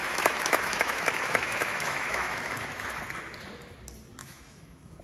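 A small audience applauding, the clapping thinning out and dying away about three and a half seconds in.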